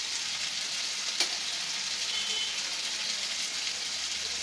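Chicken pieces frying in spice masala in a kadai over a gas flame, a steady sizzle as the chicken is slowly dry-fried, with one sharp click about one and a half seconds in.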